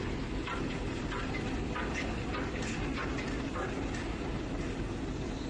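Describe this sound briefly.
A boat's engine running under way: a steady low drone with irregular sharp clicks over it.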